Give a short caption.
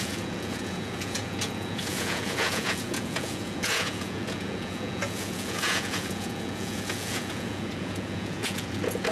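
Plastic bags of ice being handled and torn open, the bags crinkling while the ice cubes clink and clatter in short bursts.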